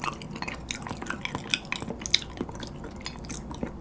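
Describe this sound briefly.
Wooden chopsticks clicking and scraping on a ceramic plate as the last saucy noodles are pushed from the tilted plate into the mouth.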